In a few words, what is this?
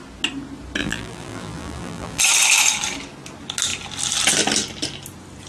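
ice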